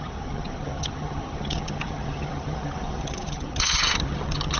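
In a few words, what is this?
insects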